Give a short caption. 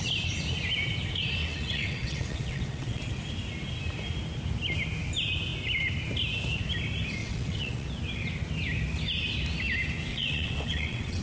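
Birds chirping and singing, with many short overlapping calls over a faint, steady low rumble.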